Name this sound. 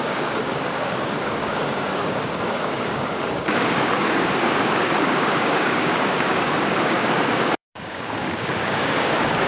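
stream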